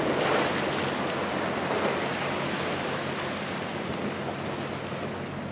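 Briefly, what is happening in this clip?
Waves breaking, with wind buffeting the microphone.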